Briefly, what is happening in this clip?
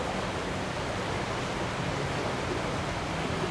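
Approaching diesel-electric locomotive hauling a passenger train, heard as a steady rushing noise that grows slowly louder.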